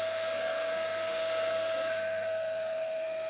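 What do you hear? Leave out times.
A few light clicks and taps.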